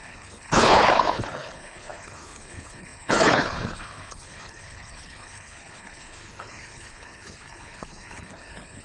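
Two shotgun shots about two and a half seconds apart, each a sharp bang fading quickly, fired at turtle doves flying overhead.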